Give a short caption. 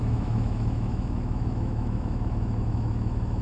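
Dodge Ram dually pickup's engine held at steady high revs in a burnout, the rear tyres spinning on the concrete.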